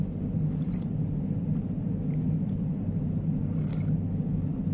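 Coffee being sipped from a cup, with short soft slurps about a second in and again near the end, over a steady low room hum.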